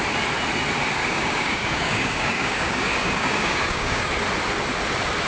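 Swollen, muddy floodwater of a river rushing past in a steady, loud torrent.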